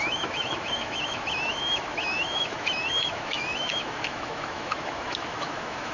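Osprey calling: a run of short, high whistled chirps, about four a second, with a few sharp clicks near the end.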